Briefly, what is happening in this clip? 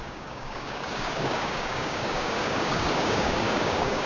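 Sea surf breaking on the shore.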